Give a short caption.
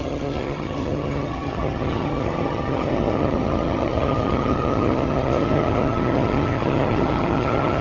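SMRT C751B metro train heard from inside the car while running: steady rumble of wheels on rail under the whine of the electric traction motors, which rises in pitch as the train gathers speed.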